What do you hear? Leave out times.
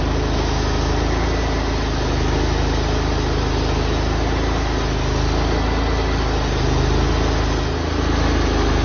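Honda gasoline engine of a Mister Sawmill Model 26 portable bandsaw mill running steadily as the band blade cuts through hard, three-year-old red oak, with two brief dips in the sound.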